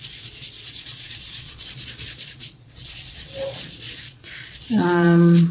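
Paintbrush scrubbing paint onto the textured side of mixed media paper: rapid scratchy back-and-forth strokes with short pauses. A short hummed note about five seconds in.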